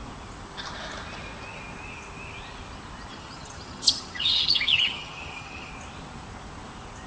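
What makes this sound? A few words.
turkey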